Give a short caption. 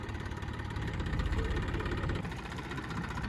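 An engine idling steadily with an even throb.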